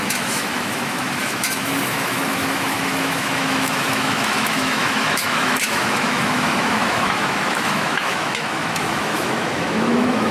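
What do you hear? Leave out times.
Ham, egg and toast sizzling on a flat steel griddle, with a few sharp clicks and scrapes of a metal spatula on the plate.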